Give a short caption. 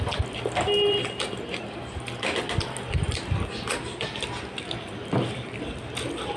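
Fingers mixing rice and breaking a piece of fried katla fish on a metal plate: soft wet squishes with scattered small clicks.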